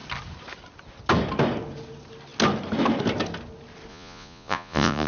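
Split firewood pieces being tossed onto a pile: several hard wood-on-wood knocks a second or two apart, each with a short ring.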